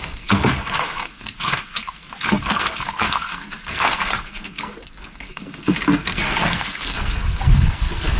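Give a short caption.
River water splashing and sloshing as a large fish is scooped out of a net fish trap with a hand landing net, in irregular surges with sharp knocks mixed in.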